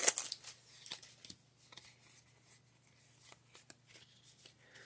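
Pokémon booster pack's foil wrapper crinkling briefly as the cards are pulled out, then faint rustles and ticks of the trading cards being handled.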